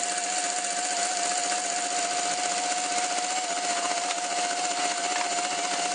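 KitchenAid Classic stand mixer running at speed with its wire whisk, whipping egg whites in a stainless steel bowl: a steady motor whine with one clear, high, unwavering tone. The whites are nearing soft peaks.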